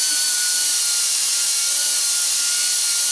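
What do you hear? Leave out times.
Die grinder with a small abrasive disc running against the edge of a steel lawn mower blade, sharpening it.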